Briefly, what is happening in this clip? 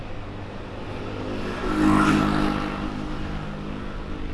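A motor vehicle passes close by on the road.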